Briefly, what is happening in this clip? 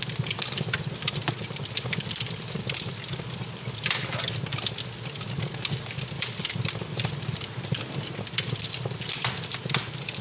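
Wood fire burning in a stone fireplace, crackling with frequent irregular sharp pops and snaps over a steady low rumble.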